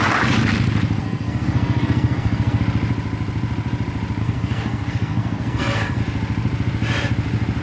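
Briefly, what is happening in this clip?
Motorcycle engine: a quiet, low, fast and even pulsing for most of the time.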